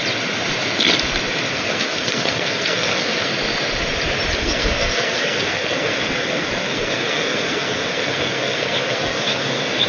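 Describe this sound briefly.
Steady outdoor background hiss beside a river.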